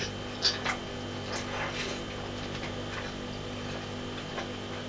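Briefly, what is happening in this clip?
Eating sounds: scattered short mouth clicks and smacks with chopstick taps on a plastic food container.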